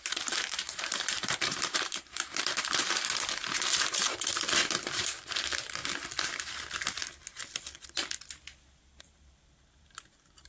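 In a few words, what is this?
snack packet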